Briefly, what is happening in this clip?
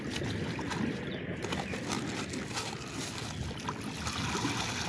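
Shallow river water splashing, sloshing and trickling as a woven sack holding small fish is dunked and swished about in the water to rinse the catch.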